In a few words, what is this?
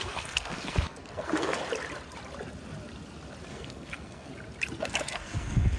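wind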